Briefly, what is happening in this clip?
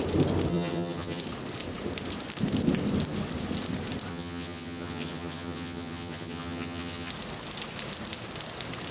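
Heavy rain pouring steadily.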